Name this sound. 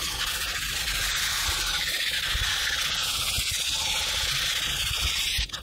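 dauber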